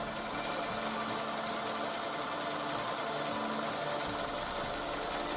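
Delzer single-cylinder petrol engine running steadily with a fast, even clatter, belt-driving a homemade generator.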